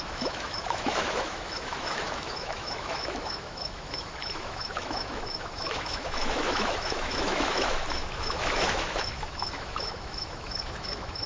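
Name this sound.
boat in water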